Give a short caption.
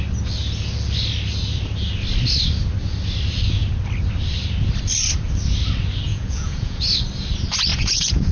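Small birds feeding at a ground feeding pile, house sparrows and starlings, calling almost without a break: a string of short, high, downward-sweeping chirps over a steady low rumble.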